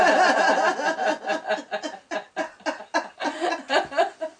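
Several women laughing together: a loud burst of mixed laughter at first, then breaking into quick, rhythmic pulses of laughter.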